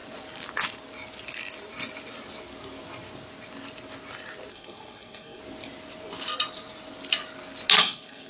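Rolled newspaper tubes crackling and rustling in the hands as they are bent and woven, in scattered short clicks, with one sharp, louder crackle near the end.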